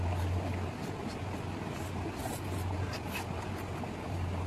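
Steady rush of a flowing stream, with a few small clicks about halfway through.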